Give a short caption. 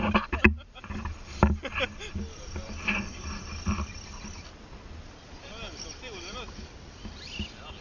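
Indistinct voices of onlookers over outdoor background noise.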